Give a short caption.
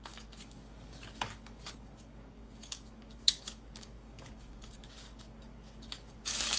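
Hands packing small candles and wax melts at a table: scattered light taps and clicks as items are picked up and set down.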